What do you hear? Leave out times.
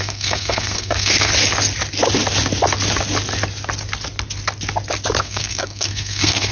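Helmeted guineafowl pecking seed off the tops of wooden stumps: an irregular, continuous run of sharp beak taps on wood and the crunch of seed, with a few louder knocks.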